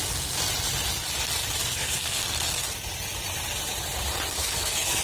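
Raw red rice grains pouring in a steady stream from a plastic bag onto a heap of rice in a plate: a continuous dense pattering hiss of grains that cuts off near the end.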